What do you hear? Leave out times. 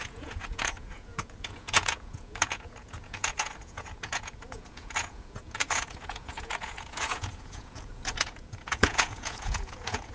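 Small Christmas ball ornaments clicking and clinking against a wire star frame and against each other as they are pushed in one at a time.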